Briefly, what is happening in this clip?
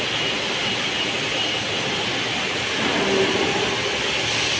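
Steady loud din of sawmill machinery: large band saw headrigs and log-carriage roller conveyors running.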